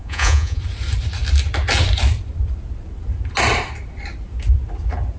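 Knife cutting fruit on a chopping board: a few short slicing scrapes, then one sharp knock about three and a half seconds in, followed by a few light ticks.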